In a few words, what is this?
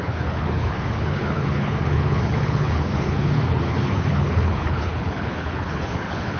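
traffic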